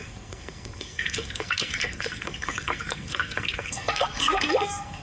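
Cooking oil pouring from a plastic can into a large iron wok: a splashing, dripping stream that starts about half a second in. A few gliding tones sound near the end.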